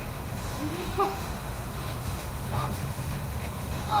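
Two short, high-pitched voice calls, one rising about a second in and another near three seconds, over a steady low background rumble, with a few faint high chirps.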